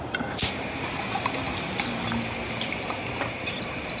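A single sharp click about half a second in, a lighter being struck, followed by only faint low sound.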